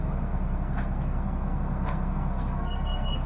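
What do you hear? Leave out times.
Mitsubishi Fuso midibus (TKG-MK27FH) diesel engine idling steadily at a stop, heard from inside the cabin.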